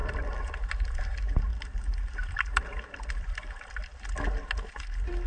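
Underwater ambience over a coral reef, recorded on a submerged camera: a steady low rumble of water moving against the microphone, with scattered short crackling clicks and a louder knock near the end.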